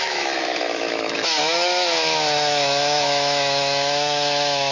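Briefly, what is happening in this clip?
Farmmac F380 72cc two-stroke chainsaw cutting through logs at full throttle. In each cut it holds a steady, lower engine note under load, and between cuts it revs up and down. It makes about three long cuts in a row.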